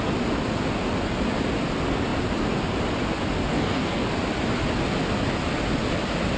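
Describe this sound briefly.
Steady rushing roar of a heavy flood release pouring from the Revelstoke Dam's open flood gates down the concrete spillway.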